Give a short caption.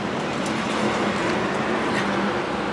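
Steady motor-vehicle noise: an even low hum with hiss that holds at the same level throughout.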